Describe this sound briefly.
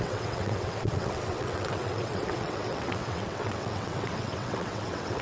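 Steady, high-pitched insect chorus, a shrill whine with a fast even pulse.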